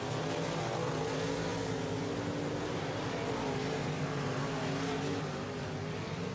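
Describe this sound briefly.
Dirt-track modified race cars' V8 engines running hard around the oval, the engine note rising and falling as the cars go through the turns and swelling louder several times as they come past.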